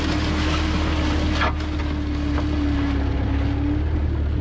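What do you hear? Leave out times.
Excavator engine running steadily while backfilling a trench.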